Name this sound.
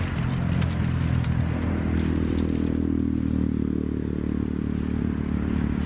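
vehicle engine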